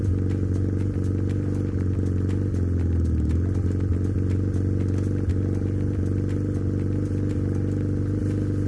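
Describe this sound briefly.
Chinese 250cc ATV's single-cylinder engine running.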